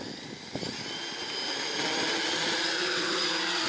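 Eight-rotor multirotor drone's electric motors and propellers whining, getting louder and rising in pitch about two seconds in as it lifts off carrying a roughly 900-gram camera.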